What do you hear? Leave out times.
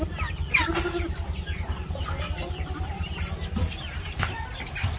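Backyard flock of chickens clucking, with a rooster crowing.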